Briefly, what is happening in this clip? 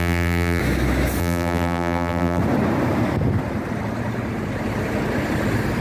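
Street traffic.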